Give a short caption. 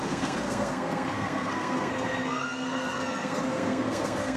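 Huss Giant Frisbee pendulum ride running.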